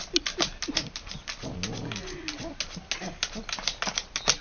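Boston terrier attacking a plastic foot massager: rapid irregular clicks and scratches of claws and teeth on its plastic casing, mixed with low grumbling growls that bend up and down, heaviest about two seconds in.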